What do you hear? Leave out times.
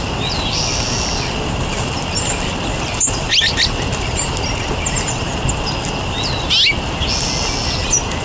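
Small songbirds, the sparrows of a mixed feeding flock, giving scattered short chip calls and chirps.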